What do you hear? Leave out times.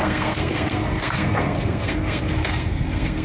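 Heavy truck engine running steadily at low revs, with frequent short clicks and crackles over it.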